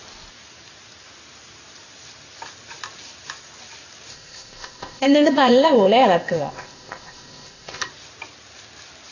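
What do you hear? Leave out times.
Wooden spatula stirring and scraping crushed chicken and onion masala around a non-stick pan, faint, with scattered light ticks and a low frying sizzle.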